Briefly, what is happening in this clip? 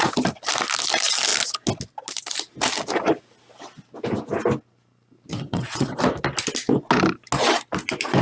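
Foil wrapping on sealed trading-card boxes crinkling and tearing as it is ripped open, in irregular rustling spells, with occasional thunks of the boxes being handled.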